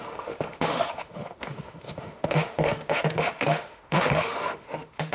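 Diced mirepoix and garlic cloves sliding off a metal sheet tray into a saucepan, with repeated bursts of scraping and clatter as the tray's edge rubs and knocks against the pot.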